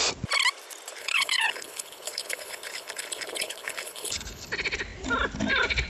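Frogs croaking in pulsing, wavering calls, several times over, the loudest about a second in.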